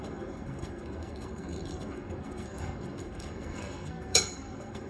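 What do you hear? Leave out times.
Metal pie server clinking and scraping against a ceramic plate as it cuts through a soft flan and lifts out a slice. There are several sharp clinks.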